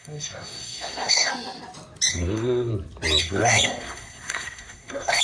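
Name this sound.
lorikeet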